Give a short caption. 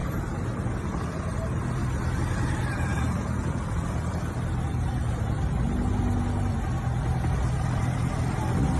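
Road traffic heard from a motorcycle.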